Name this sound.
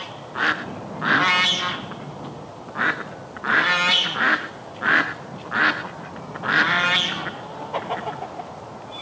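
waterfowl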